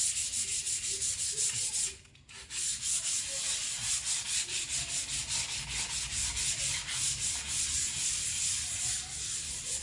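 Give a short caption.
Wet hand-sanding of a steel skid plate with soapy water: sandpaper scrubbing over the steel in rapid strokes, a steady hissing scratch.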